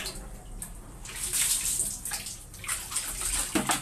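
Clothes being hand-washed in a plastic basin of soapy water: water sloshing and fabric being rubbed and squeezed, in repeated uneven surges.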